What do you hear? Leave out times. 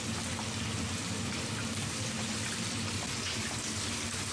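Food sizzling in a hot pan, a steady hiss over a constant low machine hum.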